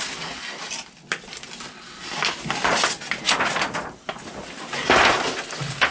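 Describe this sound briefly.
Large paper plan sheets rustling and crinkling as they are handled and turned over, in irregular crackles.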